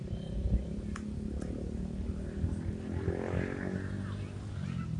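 Busy outdoor ambience: a low rumble with distant voices and passing vehicles.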